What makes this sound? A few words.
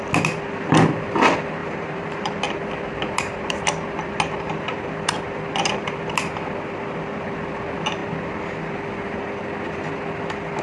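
LPG regulator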